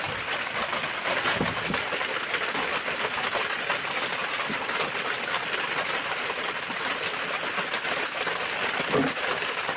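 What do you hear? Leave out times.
Heavy rain pouring steadily, an even hiss, with a few faint knocks.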